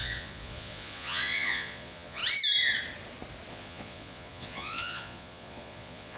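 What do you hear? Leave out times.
Newborn kitten mewing: four short, high-pitched cries, each rising and falling. The third cry is the loudest.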